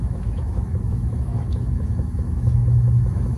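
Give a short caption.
A steady low hum with a few light clicks and taps of a spoon against a stainless-steel stockpot as soup is stirred.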